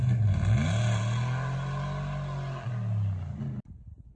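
1996 Dodge Dakota pickup's engine revving. Its pitch dips and climbs, holds steady, then falls, and the sound stops suddenly near the end.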